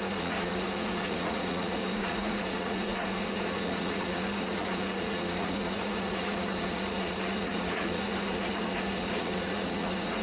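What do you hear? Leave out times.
Steady electrical hum with a constant hiss underneath and a few faint scattered clicks.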